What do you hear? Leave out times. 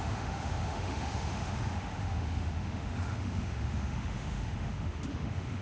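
City street traffic: a steady low rumble of running vehicles.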